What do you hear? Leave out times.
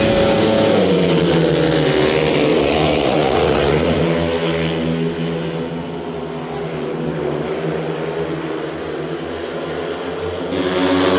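Speedway motorcycles racing, their single-cylinder 500cc methanol engines running hard, rising and falling in pitch as the riders go into and out of the bends.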